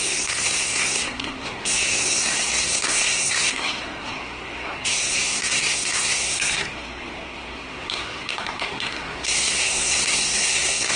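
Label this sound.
spray can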